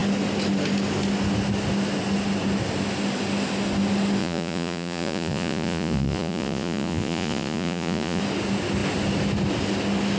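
Single-disc rotary floor machine running steadily while it shampoos carpet, its motor giving an even, steady hum over the scrubbing of the brush.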